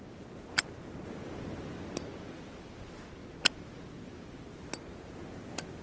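A hand-held lighter's flint wheel struck about six times, roughly once a second, each strike a sharp click, two of them much louder than the others; the lighter does not catch.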